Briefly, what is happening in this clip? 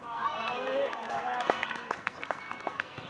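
Several voices shouting and calling across a youth football pitch.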